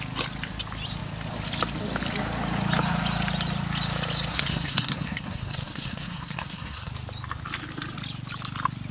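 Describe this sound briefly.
Hands and feet squelching and sloshing through shallow muddy water, with scattered wet clicks and drips. A low steady hum runs underneath.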